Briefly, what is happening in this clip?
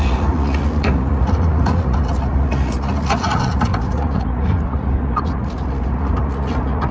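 Rear brake pads being slid and pressed into a VW Golf Mk5's caliper carrier: a few light metallic clicks and scrapes.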